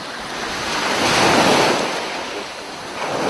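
Small waves washing up on a pebbly beach: a rushing noise that swells to its loudest about halfway through, falls back, and rises again near the end.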